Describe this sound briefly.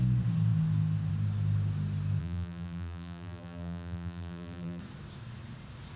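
A motor vehicle's engine running nearby.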